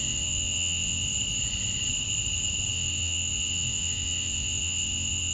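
A steady chorus of crickets at night: a continuous high-pitched trilling that does not change, over a faint low rumble.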